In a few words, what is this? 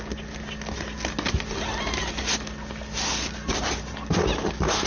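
pet pad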